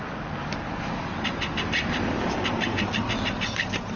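A baby marten chattering, its agitated scolding call, in short runs of rapid, sharp clicks, with the low rumble of a car passing in the street underneath.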